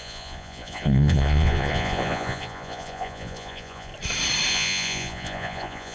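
Scuba diver breathing through a regulator underwater: a sudden low burble of exhaled bubbles about half a second in, then a hissing inhale about three and a half seconds in.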